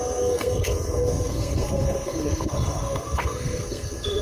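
Insects chirring in a steady high-pitched chorus, over a low rumble, with two sharp clicks: one about a second in, one about three and a half seconds in.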